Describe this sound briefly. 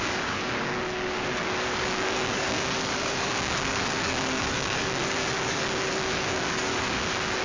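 Apprentice S15e's brushless electric motor and propeller giving a steady whine at one pitch, heard from a camera on board the plane under loud wind rush over the microphone in strong gusty wind.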